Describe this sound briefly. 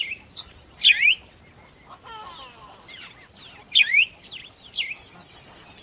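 Birds chirping.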